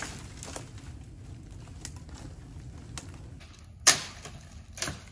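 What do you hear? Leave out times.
Dry dead branches rustling and scraping as they are carried over rocks, with small twig snaps.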